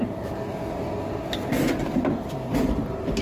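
A sharp knock about halfway through, followed by two lighter knocks, over a faint steady hum.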